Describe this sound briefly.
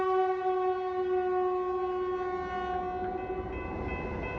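Horn of a Stadler FLIRT diesel multiple unit sounding four blasts, long, short, long, long, as the train passes close by, the third blast dropping slightly in pitch.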